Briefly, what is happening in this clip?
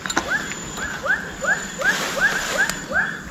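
Wild animal calls.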